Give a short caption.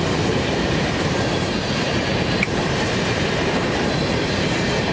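Freight cars of a mixed manifest train, tank cars and covered hoppers, rolling steadily past: a continuous rumble and rattle of steel wheels on the rails.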